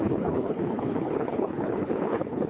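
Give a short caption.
Mondial 40 cm eight-blade fan running steadily at medium speed, a constant rush of air from the blades.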